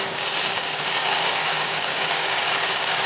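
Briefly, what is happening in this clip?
MIG welding arc on a steel I-beam, crackling steadily as the bead is laid.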